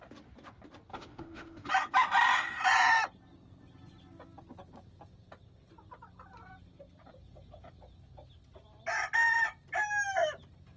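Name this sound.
rooster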